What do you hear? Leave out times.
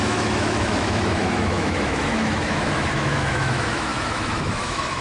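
UD concrete mixer truck's diesel engine running steadily.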